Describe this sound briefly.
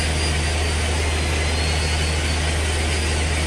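Handheld electric angle grinder running continuously, its cup-shaped grinding head sharpening the carbide buttons of a borewell button drill bit: a gritty grinding hiss with a high motor whine that dips and recovers as it is pressed onto the buttons, over a steady low drone.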